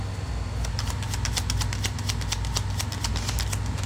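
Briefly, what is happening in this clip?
A deck of tarot cards being shuffled by hand: a dense, irregular run of light clicks and flicks. A steady low hum runs underneath.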